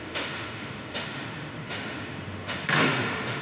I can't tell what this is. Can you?
General construction noises.
This recording was made using a Sound Devices MixPre6ii and a stereo pair of FEL EM172 mics. Low cut on the SD which in basic mode is 80Hz (I think).
There is some processing to this recording to ‘normalize’ the levels and light EQ-ing.